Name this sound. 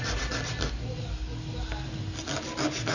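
sandpaper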